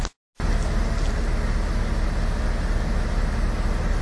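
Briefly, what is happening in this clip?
A steady engine drone from heavy machinery running, with a deep rumble underneath and a few faint clicks.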